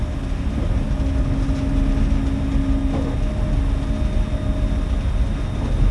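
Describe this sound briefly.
Passenger train running on electrified track, heard on board.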